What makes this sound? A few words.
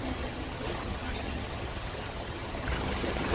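outdoor ambience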